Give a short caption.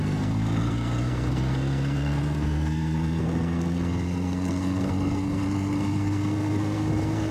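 Motorcycle engine running while under way.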